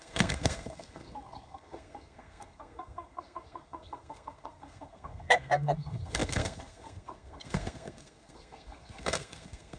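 Two roosters sparring to settle the pecking order: three short bursts of wing flapping, and a run of rapid low clucking with a short call about five and a half seconds in.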